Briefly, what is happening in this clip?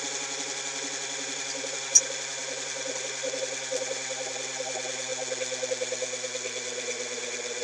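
Air-core motor generator whining as it spins down, its stack of tones sliding slowly lower in pitch with a pulsing beat.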